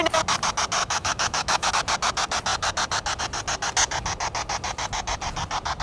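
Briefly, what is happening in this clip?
SB7 spirit box sweeping through radio stations.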